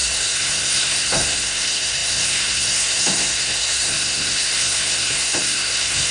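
Sliced leeks sizzling steadily as they sauté in olive oil in a frying pan, stirred with a wooden spoon, with a few faint strokes of the spoon against the pan about every two seconds.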